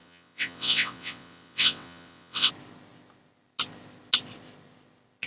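Computer mouse clicks, sharp and irregular, scattered through otherwise near silence while a form element is being selected and dragged.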